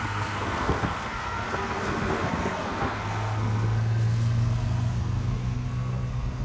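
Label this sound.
car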